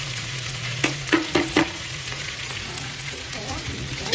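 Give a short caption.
Chopped okra frying in hot oil in a nonstick frying pan, with a steady sizzle. A spatula stirs and scrapes against the pan now and then.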